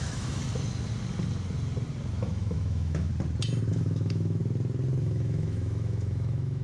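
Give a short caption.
A low, steady engine hum runs throughout, with a few sharp metallic clinks of steel tire levers against the spoked rim as a dirt-bike front tire is pried off the wheel.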